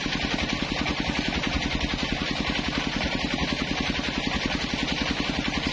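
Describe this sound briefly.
Engine-driven circular saw bench running with a steady, fast engine pulse.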